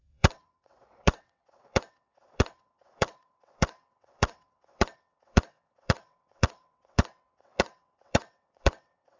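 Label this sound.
pistol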